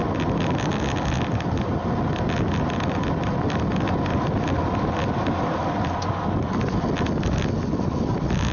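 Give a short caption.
Wind rushing over the microphone of a camera on a road bike moving at speed, with tyre noise from the road surface and a steady hum underneath.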